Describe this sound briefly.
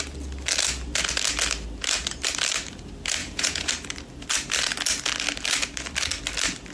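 Plastic 3x3 speed cube, a stickerless Qiyi MoFangGe Warrior, being turned very fast: rapid runs of clicking and clacking as the layers snap past each other, broken by short pauses.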